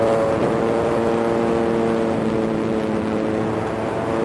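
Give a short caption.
Electric motor and five-blade propeller of an E-flite Spitfire Mk XIV 1.2m foam RC plane, heard from an onboard camera: a steady whine over wind rush, its pitch shifting with the throttle.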